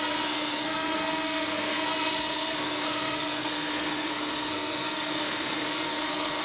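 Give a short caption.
Factory machinery running steadily: a constant hum and hiss with several steady whining tones.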